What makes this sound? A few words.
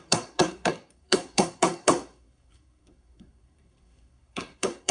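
hammer and chisel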